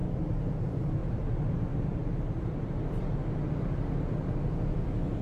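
Steady low rumble of a car ferry under way, heard from its open upper deck: wind buffeting the microphone over the drone of the ship's engines.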